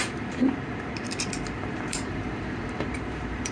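Small-parts handling on a tabletop: a scrape and a knock as a metal Allen key is picked up, then a few light clicks as it works an M3 screw into the filament sensor and its plastic mount.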